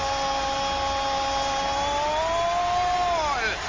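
A man's long drawn-out goal call, a single "gol" held for over three seconds. It rises slightly in pitch past the middle and falls off near the end.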